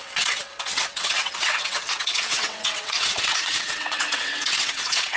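Foam packing tubes and plastic wrapping being pulled and worked off a bicycle frame: irregular rustling, crinkling and scraping with many sharp crackles and clicks.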